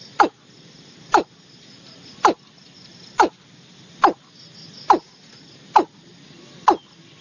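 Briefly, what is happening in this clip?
Watercock calling.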